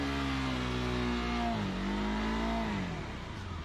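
Adventure motorcycle engine revving hard under load as the bike churns through mud. It holds high revs, dips briefly about two seconds in, then the revs fall away near the end.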